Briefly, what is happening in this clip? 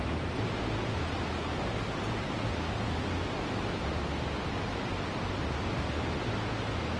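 Heavy ocean surf breaking and washing up the beach: a steady, even hiss with an uneven low rumble underneath.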